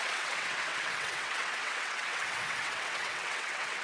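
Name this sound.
applause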